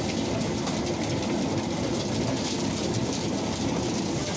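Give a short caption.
Loud, steady din of a roadside market, a dense rumble and hiss throughout.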